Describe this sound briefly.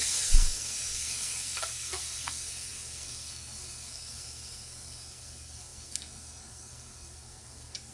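Turban shells sizzling as they cook.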